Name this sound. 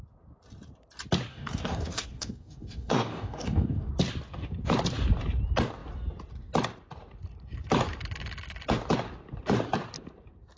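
pistol reloading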